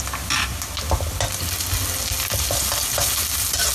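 Metal spatula scraping and knocking against a wok as chopped onions and ground spices are stir-fried in hot oil, sizzling. The knocks come irregularly, and the sizzle grows louder from about two seconds in as the spices roast.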